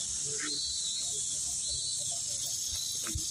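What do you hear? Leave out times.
Steady high drone of insects.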